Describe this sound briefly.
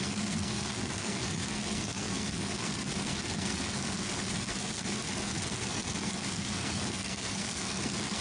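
Heavy rain beating steadily on a Volvo S90's windscreen and roof, heard from inside the moving car, over a steady low hum of the car on the wet road.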